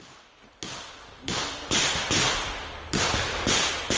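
Smith & Wesson Model 325 revolver in .45 ACP firing several shots in quick, uneven succession. Each report is sharp and fades over a fraction of a second.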